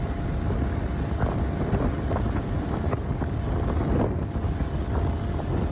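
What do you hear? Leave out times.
Car ferry under way: a steady low rumble from the ship's engines, with wind buffeting the microphone in gusts. A faint steady whine sits above the rumble.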